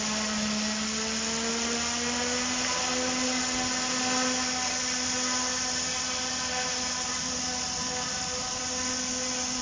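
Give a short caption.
Home-built XellBlaster electric blower, a small hobby electric motor driving a fan, running with a steady whine and a rush of air as it blows into the charcoal grill to feed the fire more oxygen.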